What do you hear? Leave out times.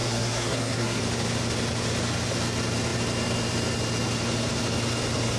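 Light high-wing aircraft's piston engine and propeller running steadily in flight, heard from inside the cockpit as a constant low drone over rushing noise.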